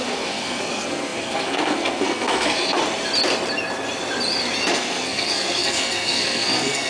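Electric drive motors of a small radio-controlled tracked robot whining, the pitch wavering as it drives and turns. Several sharp knocks from the tracks and metal frame come between about one and a half and four and a half seconds in.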